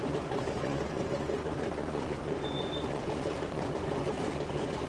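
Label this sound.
aircraft engine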